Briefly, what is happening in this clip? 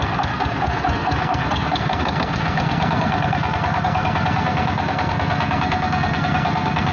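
Single-cylinder diesel engine of a crawler guardrail pile driver running with a fast, even knocking beat.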